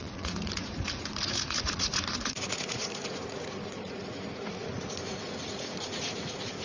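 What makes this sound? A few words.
food packaging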